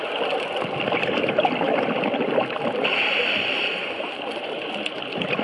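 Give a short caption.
A scuba diver breathing through a regulator underwater.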